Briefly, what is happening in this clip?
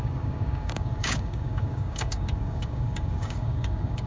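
Car running at idle, heard from inside the cabin as a steady low rumble.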